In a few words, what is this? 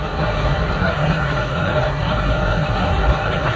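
outboard motor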